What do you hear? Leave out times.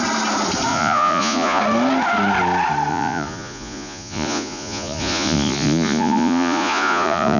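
BMW E36 race car's engine revving hard through a hairpin, rising in pitch again and again as it accelerates.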